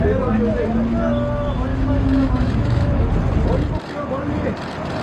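Photographers' voices calling out over a steady low rumble. One voice holds a long drawn-out call in the first half. The rumble drops away briefly a little past the middle.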